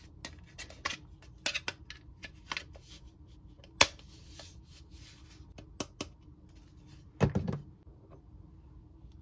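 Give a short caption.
Hard plastic Mr. Potato Head toy parts handled on a table: scattered clicks, light clatter and rustles as pieces are picked up and pressed into the potato body.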